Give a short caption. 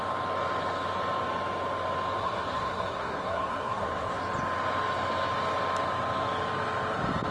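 John Deere 230C LC excavator running as it digs and raises its boom.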